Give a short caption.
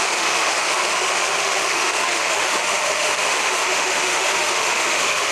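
Diesel engines of two Scania fire engines running at idle.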